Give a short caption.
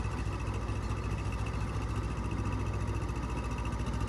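Tractor diesel engine running loud and steady at a constant pitch.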